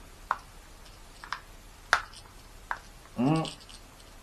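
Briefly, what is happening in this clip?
Sharp metallic clicks and clacks of a C96 cap-firing model pistol's action being worked by hand: about nine separate clicks at uneven intervals.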